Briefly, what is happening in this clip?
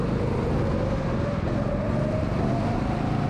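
Go-kart engine running hard.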